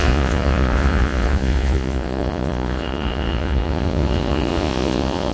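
Road traffic noise with a steady low rumble of wind on the microphone while riding along a city street, easing slightly about two seconds in.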